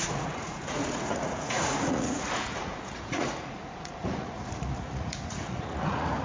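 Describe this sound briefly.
Clear plastic wrapping crinkling and rustling as a fan's wire grille and plastic blade are handled and unwrapped.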